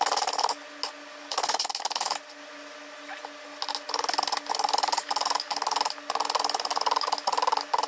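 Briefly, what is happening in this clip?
Large kitchen knife slicing lemon peel on a cutting board: runs of quick chopping taps with short pauses between them. The lemon peel is being cut thin.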